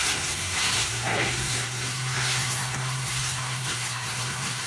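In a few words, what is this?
cow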